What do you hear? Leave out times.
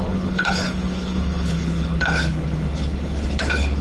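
Scattered light clinks and knocks of a metal spoon against a saucepan and roasting pan as melted butter is spooned over whole raw chickens.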